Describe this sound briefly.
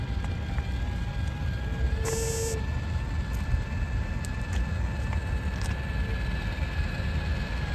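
Electric whine of an RC crawler's Hobbywing Fusion Pro brushless motor as the truck creeps over asphalt over a steady low rumble.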